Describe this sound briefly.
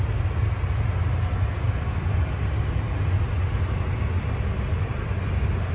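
Steady low rumble of an Airbus A321 airliner in flight: engine and airflow noise heard inside the aircraft's lavatory, with no changes or sudden sounds.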